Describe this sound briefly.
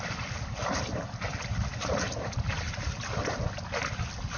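Water being bailed from a shallow muddy pond with a plastic bucket: repeated scooping and splashing as bucketfuls are tossed out.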